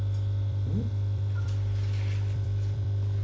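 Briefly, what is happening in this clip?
Coffee maker running with a steady, loud electric hum.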